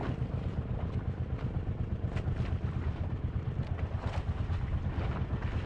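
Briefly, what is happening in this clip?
Small engine of a motorized outrigger banca running steadily under way, with a fast, even pulse, over water rushing along the hull and outriggers. A few light knocks sound over it.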